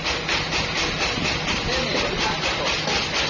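Band sawmill running, with a rapid, even clatter over a steady hum.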